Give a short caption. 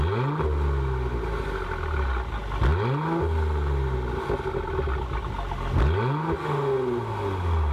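Mercedes-AMG GLC43 Coupe's twin-turbo V6 revved repeatedly while standing still, through an Armytrix cat-back exhaust with its valves open.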